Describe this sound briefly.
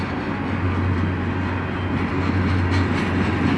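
Double-stack intermodal freight train's well cars rolling past.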